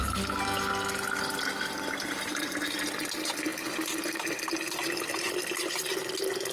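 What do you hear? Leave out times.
Steaming liquid poured from a cook pot into a steel vacuum flask.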